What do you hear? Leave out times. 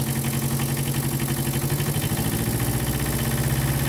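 Recorded vehicle engine sounds laid over toy vehicles. First a steady idling engine.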